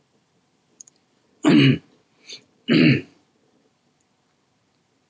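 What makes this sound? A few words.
cough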